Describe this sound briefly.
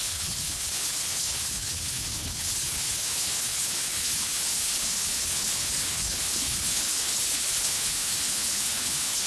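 Dry reeds rustling and knocking against one another in the wind: a steady loud hiss, with a few low swells where gusts buffet the microphone.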